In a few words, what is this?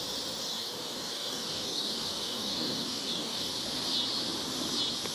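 insects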